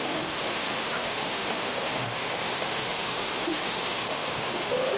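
Circular sock-knitting machines running on a factory floor, heard as a steady, even machine noise with no clear pitch or rhythm.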